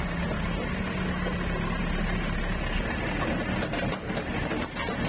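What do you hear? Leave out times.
JCB backhoe loader's diesel engine running steadily with a constant low hum, with a few sharp knocks and clatters now and then as it works on the demolition.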